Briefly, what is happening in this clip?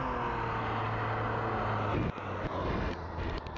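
A Can-Am Ryker Rally's 900 cc three-cylinder engine on its stock exhaust, running past under power. The pitch rises slightly.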